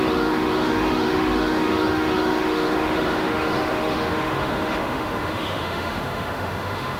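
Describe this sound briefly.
Outdoor ambience fading in: a steady low rumble with scattered bird chirps.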